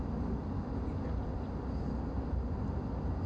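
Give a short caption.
Diesel railcar running along the line, heard from the cab: a steady low engine drone with wheel rumble and the odd faint click from the track.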